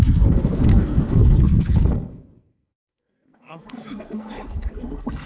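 Wind rumbling on the microphone and water sloshing as a canoe is paddled across a lake; the sound cuts off suddenly about two seconds in, and after about a second of dead silence a quieter wash of water returns with faint voices.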